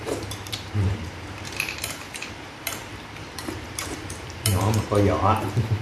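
Metal spoons clinking and scraping against ceramic bowls in short, irregular clicks while people eat. A voice briefly speaks about two-thirds of the way in.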